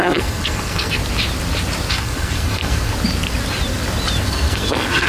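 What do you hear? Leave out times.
A rooster crowing.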